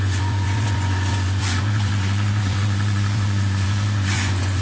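Automatic through-hole component insertion machine running: a steady low hum, with a few short hisses at irregular intervals.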